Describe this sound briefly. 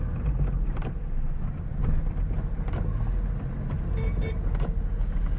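Steady low rumble of a car's engine and its tyres on a wet road, heard from inside the cabin. Occasional sharp clicks and a few brief high-pitched tones sound over it.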